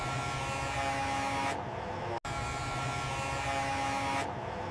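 Diesel engines of tanker semi-trucks running as the convoy rolls, a steady low rumble with an even droning hum. The sound cuts out for an instant about two seconds in, and the rumble grows louder near the end.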